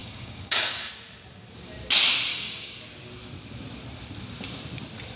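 Two loud, sharp hand claps by a sumo wrestler in the pre-bout squatting ritual, about a second and a half apart, the second louder; each rings on briefly in the gym's echo.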